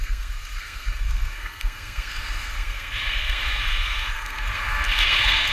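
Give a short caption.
Wind buffeting a GoPro's microphone during a ski run: a low rumble throughout. Over it.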